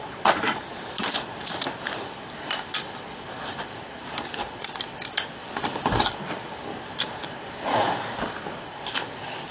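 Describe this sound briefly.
Plastic Lego bricks clicking and clattering in irregular sharp clicks, as 6-stud bricks are picked out and pressed together.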